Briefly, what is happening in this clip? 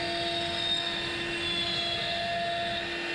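Avid CNC router's spindle running steadily while its bit cuts circles into a wooden board, routing out the bottle-holder openings pass by pass. A steady whine sits over the cutting noise, with fainter high tones rising and falling as the machine moves.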